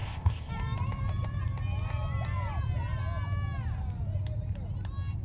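Several people shouting and cheering at once, their high raised voices overlapping and drawn out, over a steady low rumble.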